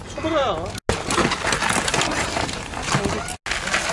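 A voice briefly, then a gritty crunching with many scattered sharp clicks: a mountain bike's knobby tyres rolling over dirt, roots and small stones on a steep trail.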